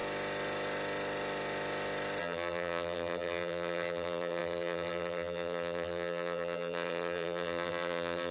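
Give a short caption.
Bench grinder running at a steady hum with a buffing wheel spinning, used to buff a wooden knife handle to a wax shine.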